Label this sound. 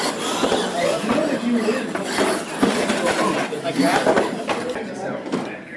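RC truck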